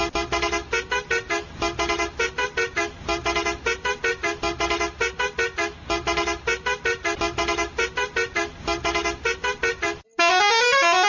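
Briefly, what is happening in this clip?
Multi-tone vehicle horn, loud: one held blast.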